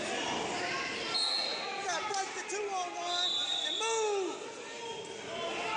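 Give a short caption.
Many voices calling and shouting, echoing in a large gym hall, with a few short high squeaks among them.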